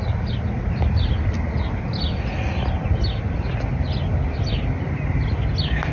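A bird calling over and over in short falling chirps, over a low wind rumble on the microphone. A little over five and a half seconds in, a single sharp click as a putter strikes a golf ball.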